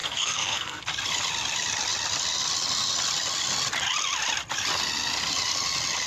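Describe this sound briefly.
Toy RC monster truck's small electric motor and drivetrain running as its wheels churn in mud. The two-wheel-drive truck is stuck and cannot climb out.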